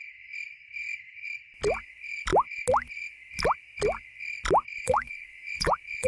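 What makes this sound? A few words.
cricket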